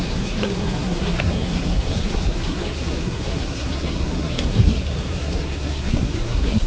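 Rain falling steadily on open water, with small scattered drop ticks over a low steady rumble.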